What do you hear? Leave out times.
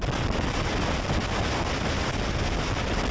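Steady wind noise on the microphone while riding at speed, with the running of motorcycles mixed in underneath.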